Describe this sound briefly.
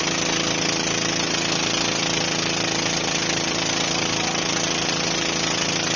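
Motorized outrigger boat (bangka) engine running steadily at speed, loud and rattling, over the rush and splash of water along the hull.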